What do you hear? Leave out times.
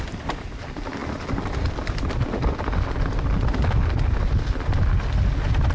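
Mountain bike riding down a dry dirt singletrack: tyres rolling over fallen leaves and dirt, the bike rattling over bumps, and a steady low wind rumble on the ride camera's microphone.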